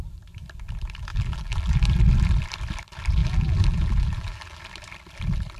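Wind buffeting an outdoor microphone: a low, uneven rumble that comes and goes in gusts, with faint ticks above it.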